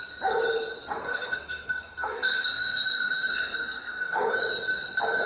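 Bells on hunting hounds ringing steadily in the brush, with four short spells of hounds baying.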